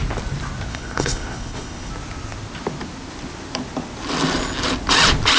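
Power drill driving 1¼-inch wood screws into 1x3 wooden cleats: a few light clicks, then about five short loud grinding bursts in quick succession near the end as the screws are run in.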